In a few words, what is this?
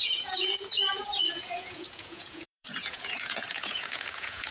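bird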